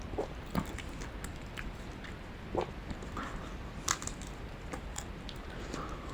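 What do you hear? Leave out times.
Close-up chewing and biting of a person eating lahmacun, with scattered small clicks and crackles as the flatbread is torn and bitten, over a steady low hum.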